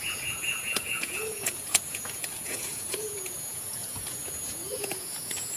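White-eared brown dove cooing: three soft, low single coos, each rising and falling, about a second and a half apart.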